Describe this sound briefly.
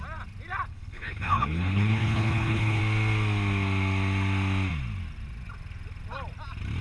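Polaris RZR side-by-side engine revved in about seven bursts, each rising and falling in pitch.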